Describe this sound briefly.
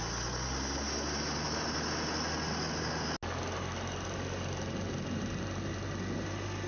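A vehicle's engine running while driving.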